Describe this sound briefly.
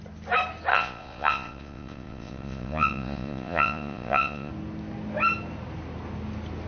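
A dog barking in short single barks.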